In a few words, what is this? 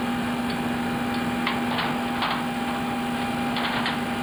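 crane engine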